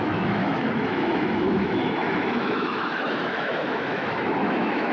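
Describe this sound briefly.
Navy Blue Angels F/A-18 twin-engine fighter jet flying past and climbing, its engine noise loud and steady throughout.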